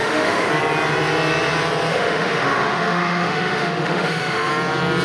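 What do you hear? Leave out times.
A pack of small racing motorcycles revving up and down through the corners, several engines overlapping, their pitch rising and falling as they brake and accelerate.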